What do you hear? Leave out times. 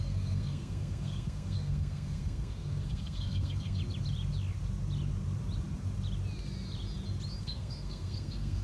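Small birds chirping and twittering over a steady low rumble that slowly grows quieter.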